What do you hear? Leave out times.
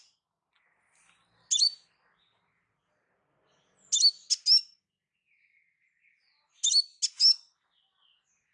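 Crimson sunbird (sepah raja) calling.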